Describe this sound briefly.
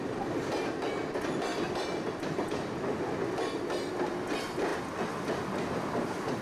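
Passenger cars of a train rolling steadily past over a railway bridge, steel wheels clicking over the rail joints.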